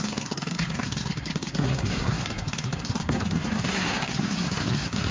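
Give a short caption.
Fireworks cake firing a rapid, unbroken stream of shots: dense crackling and popping over a steady rushing rumble.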